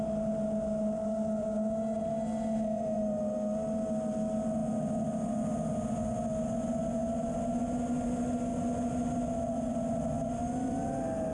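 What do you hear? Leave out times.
FPV freestyle quadcopter's motors and propellers whining.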